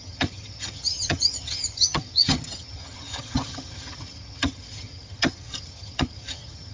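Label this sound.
wood chopping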